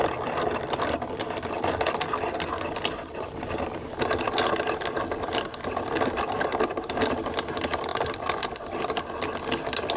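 Plastic hand-cranked yarn ball winder spinning, its gears running with a steady rapid clatter as yarn winds onto the spindle. A short lull comes about four seconds in.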